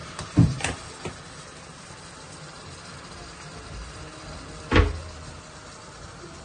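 Metal colander and ladle knocking against an aluminium pot as raw chicken goes into hot masala: several knocks in the first second, then a low steady sizzle, and one sharp clank about five seconds in.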